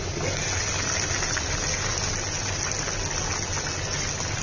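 Chicken curry simmering in a pan on a low flame: a steady bubbling hiss with a fine crackle.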